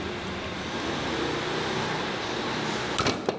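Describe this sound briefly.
A steady rushing noise.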